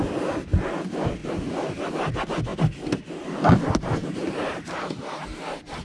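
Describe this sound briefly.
Microfiber towel rubbing across a plastic truck dashboard in quick back-and-forth strokes, wiping off spray-on interior detailer.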